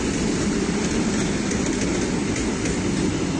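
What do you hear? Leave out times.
ED4M electric multiple unit passing close by.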